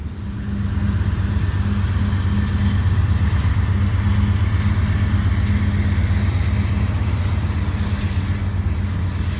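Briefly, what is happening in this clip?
Canadian Pacific double-stack container train rolling past, with the low rumble of diesel locomotive engines and steel wheels on rail.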